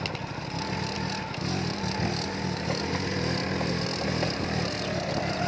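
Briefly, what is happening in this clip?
Small motorcycle engine running as the bike rides along a rough dirt lane.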